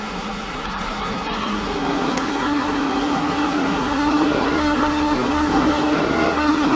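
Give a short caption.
Hayward Super Pump VS variable-speed pool pump running with a steady motor hum and water flow.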